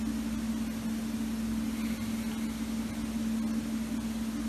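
Steady low electrical hum under a constant hiss: room tone, with no distinct events.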